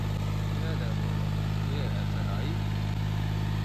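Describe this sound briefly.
John Deere 5050D tractor's three-cylinder diesel engine running under heavy load, hauling a trolley of about 190 quintals of soil.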